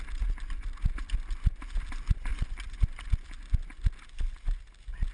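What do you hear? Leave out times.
Running footsteps through deep dry fallen leaves.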